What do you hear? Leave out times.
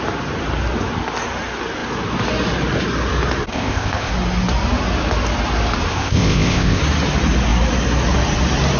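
Vehicle traffic.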